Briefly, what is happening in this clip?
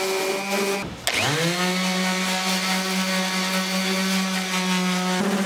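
Handheld electric orbital sander running with a steady motor hum as it sands a pickup's fender flare.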